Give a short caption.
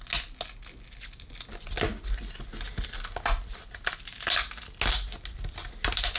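Adhesive tape and foam crackling and tearing, with several sharp plastic clicks spread through, as the button panel is worked free of a JBL Xtreme 3 speaker's housing.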